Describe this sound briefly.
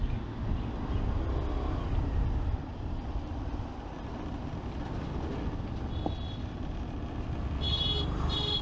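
Riding noise from a Yamaha Street Rally motorcycle: wind rushing over the action camera's microphone, with the engine running underneath.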